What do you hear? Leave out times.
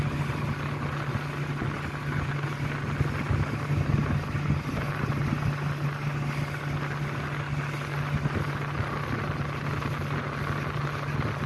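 Suzuki outboard motor running steadily at speed under the load of towing a banana boat, with the rush of water and spray along the hull.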